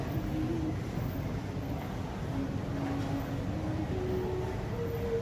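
Steady rumble of a moving vehicle, with a whine that changes pitch in short steps, mostly rising.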